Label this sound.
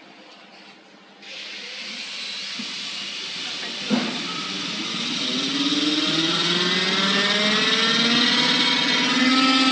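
air compressor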